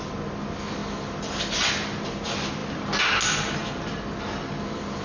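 Bulk tote bag being handled and its handles clipped onto a hanging steel lifting frame: short rustles of the bag fabric and a sharp clack a little over three seconds in, the loudest sound.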